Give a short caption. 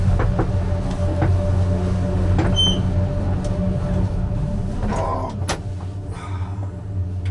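Detachable gondola cabin rolling through the lift station on its conveyor tyres.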